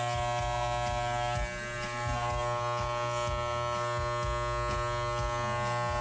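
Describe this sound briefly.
Electric pet hair clippers buzzing steadily as they trim a miniature schnauzer's coat.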